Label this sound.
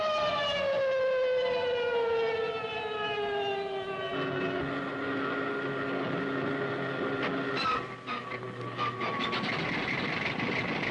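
siren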